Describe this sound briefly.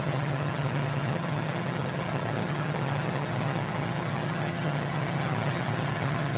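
Fire engine's diesel engine running steadily, a constant low drone under a dense wash of noise.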